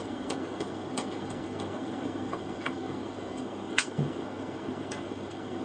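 Small sharp metallic clicks as a magnetic screwdriver backs out motherboard screws in a steel PC case: several quick clicks in the first second, then sparser ones, with one sharper click about four seconds in.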